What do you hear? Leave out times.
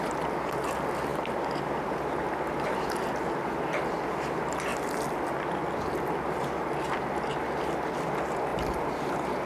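Two people eating chicken biryani by hand: soft squishes of rice being mixed and scooped, and chewing, as small scattered clicks over a steady background hiss.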